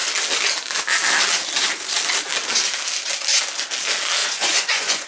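Latex 260 modelling balloons rubbing against each other and the fingers as a small bubble is twisted into pinch twists: a continuous, dense, scratchy crackle.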